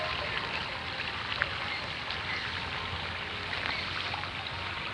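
Hand-weeding in a rice paddy: faint rustling and small crackles of rice plants and weeds being pulled, over an even outdoor hiss.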